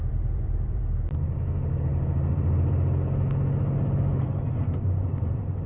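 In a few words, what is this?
truck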